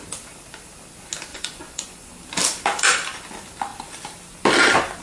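Cosmetic products in plastic packaging handled and set down: a few scattered light clicks and taps, with a louder burst of handling noise near the end.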